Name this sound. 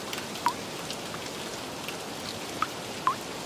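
rain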